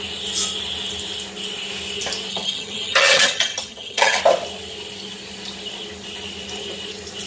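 Metal kitchenware clattering: one loud clank about three seconds in, then two lighter knocks a second later, over a steady background hum.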